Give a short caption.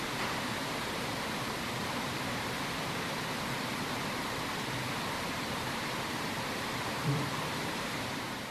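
Steady hiss of an amplified recording's background noise.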